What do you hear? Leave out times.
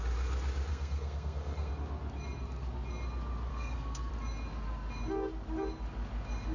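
Chessie System–painted B&O diesel locomotive 3802 passing close by.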